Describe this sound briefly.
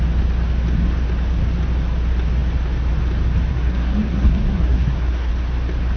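Steady rain hissing.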